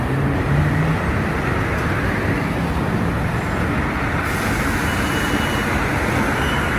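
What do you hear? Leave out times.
City street traffic.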